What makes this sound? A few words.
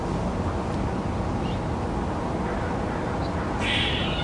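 crow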